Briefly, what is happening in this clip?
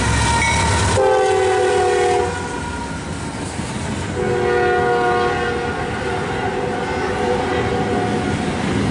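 Freight locomotive's air horn blowing two long blasts.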